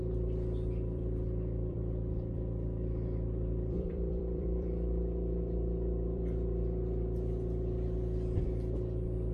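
Steady machine hum with several held tones, from a running motor or compressor, shifting slightly about four seconds in, with one faint click near the end.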